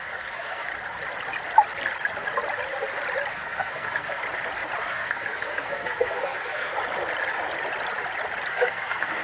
Kelvin Walkway, Glasgow, UK - Kelvin Hydrophone
Recorded on a Sound Devices 633 with an Aquarian Audio H2a Hydrophone
16 September 2018